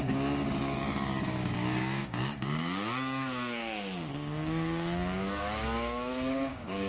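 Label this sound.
motorcycle engine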